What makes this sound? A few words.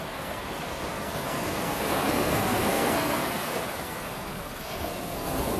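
ocean waves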